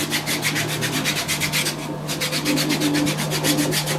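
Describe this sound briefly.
Foot file with an abrasive face rasping quickly back and forth over a bare heel in rapid, even strokes.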